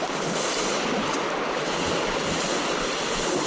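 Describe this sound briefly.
Shallow stream running over a stony bed: a steady rush of moving water.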